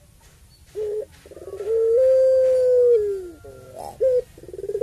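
Puter pelung dove, a domestic ringneck-type dove bred for a long coo, cooing twice: each coo opens with a short note and a quavering lead-in, then holds one long steady note, the first falling away at its end.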